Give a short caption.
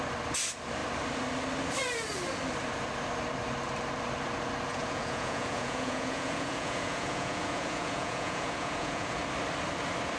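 Flash-butt rail welding truck running steadily.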